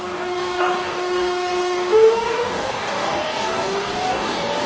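Hiroshima Electric Railway 3800-series streetcar pulling away from a stop, its inverter-driven traction motors whining. The whine steps up in pitch about two seconds in and then keeps rising as the tram gathers speed.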